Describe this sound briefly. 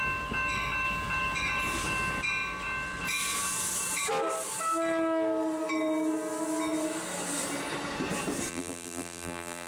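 Amtrak California passenger train's multi-note locomotive horn sounding long, long, short, long, the grade-crossing signal, as the train approaches.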